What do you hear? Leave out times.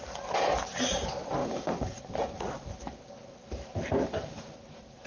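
Eight-week-old bluetick coonhound puppies moving about on a quilt over a hard floor: scattered soft rustles, scuffs and light knocks at irregular intervals.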